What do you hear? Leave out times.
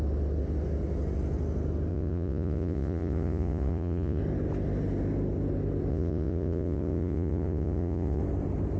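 Kawasaki ZX-25R's 249 cc inline-four engine through an aftermarket DX Generation Pro Race exhaust.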